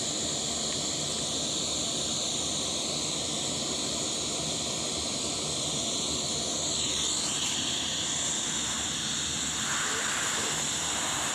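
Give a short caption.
Vacuum cleaner running with a steady, loud, high whine, used as the suction supply for a Lego butterfly-valve vacuum engine.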